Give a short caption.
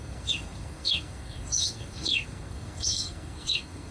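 Sparrow chirping.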